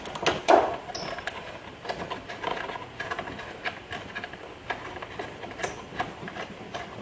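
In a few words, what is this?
ratchet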